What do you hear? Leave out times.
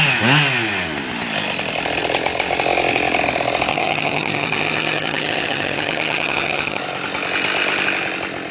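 Husqvarna 572XP two-stroke chainsaw bucking a dead fir log into firewood.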